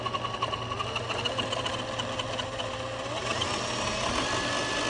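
Remo Hobby 1093-ST RC crawler's electric motor and geared drivetrain running with the wheels spinning free in the air. It makes a steady whine that rises in pitch a little after three seconds in. The noise is "not horrible" for a budget truck.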